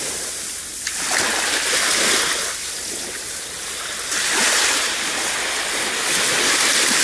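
Sea waves washing ashore in three slow surges of surf, the loudest near the end, with a small click about a second in.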